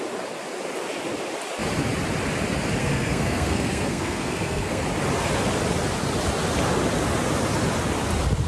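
Surf washing onto a sandy beach as a loud, steady rush. From about one and a half seconds in, wind buffets the microphone with a low rumble.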